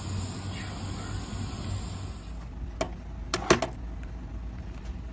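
Steady machine hum with a high whine that cuts off abruptly, then a rivet press setting a rivet in a leather case: one sharp metallic click, then a quick cluster of three, the middle one loudest.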